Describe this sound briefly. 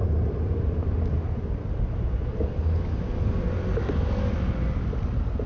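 Wind rumbling over the microphone of a camera on a moving bicycle, with tyre and road noise, a steady hum and the sound of city traffic.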